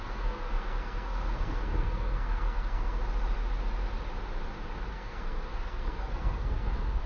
all the mornings of the ... - feb 15 2013 fri
Maribor, Slovenia, 15 February 2013